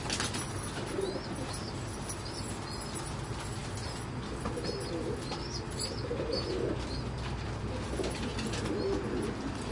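Domestic pigeons cooing, a low wavering coo repeated many times through the second half, with a short flutter of wings at the start and a few faint high chirps.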